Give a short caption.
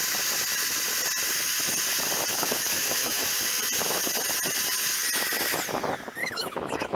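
Electric leaf blower running: a loud, steady rush of air with a high motor whine.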